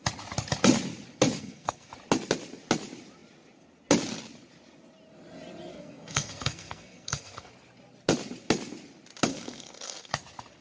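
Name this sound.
fireworks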